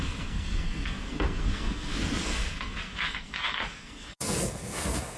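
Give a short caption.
Strong gusting wind buffeting the microphone: a rushing noise with a deep rumble, swelling and easing in gusts.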